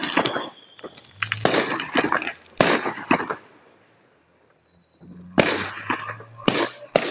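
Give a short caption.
Aerial fireworks going off in clusters.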